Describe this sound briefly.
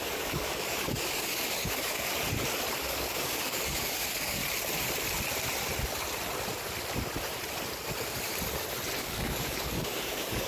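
Steady rushing wind and wet-road noise from a motorbike moving along a rain-soaked road, with a few short low thumps scattered through it.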